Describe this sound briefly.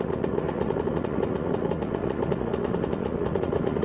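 Two-stroke dirt bike engines idling steadily close by, with no revving.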